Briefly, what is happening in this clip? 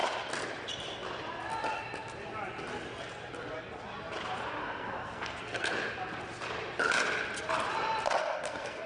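Indistinct voices echoing in a large indoor hall, broken by frequent sharp pops and bounces of pickleballs off paddles and court surfaces.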